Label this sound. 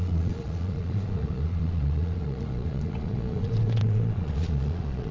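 car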